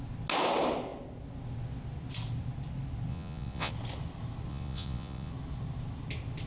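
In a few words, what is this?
pistol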